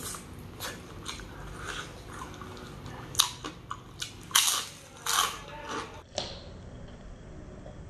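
Close-up eating sounds of a man biting and chewing braised mutton adobo, with several sharp bite and mouth sounds clustered between about three and six seconds in.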